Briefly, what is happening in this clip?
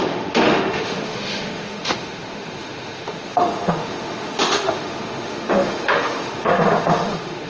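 Irregular knocks and clatter of kitchen work, like a knife or cleaver striking a cutting board over and over.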